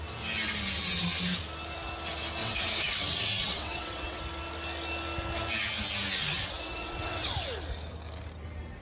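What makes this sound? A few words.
angle grinder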